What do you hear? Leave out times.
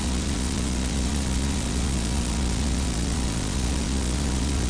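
Steady hiss with a low electrical hum under it and no programme sound: the noise floor of an old analogue video or tape transfer.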